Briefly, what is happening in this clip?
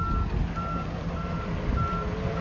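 Heavy diesel earthmoving machinery running, most likely the bulldozer.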